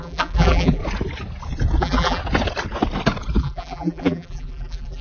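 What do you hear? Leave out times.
Canoe being paddled: an irregular run of dull knocks and splashes as the paddle works the water and bumps the canoe hull, over a low rumble of wind on the microphone.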